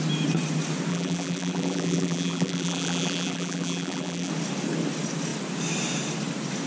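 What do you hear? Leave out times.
Electric trolling motor on a bass boat humming steadily.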